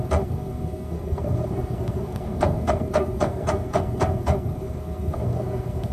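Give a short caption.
LG refrigerator's three-way refrigerant valve operating.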